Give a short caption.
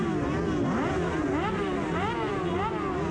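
A group of motorcycles riding together, their engines revving up and down through the gears, heard from one rider's bike.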